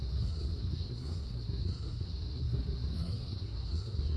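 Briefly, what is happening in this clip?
Outdoor ambience: a steady high-pitched drone.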